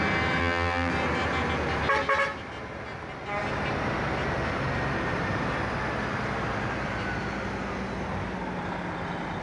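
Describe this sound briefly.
Heavy diesel trucks, tractor units and a dump truck, driving past one after another with their engines running.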